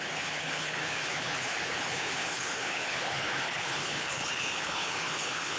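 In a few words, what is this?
angle grinder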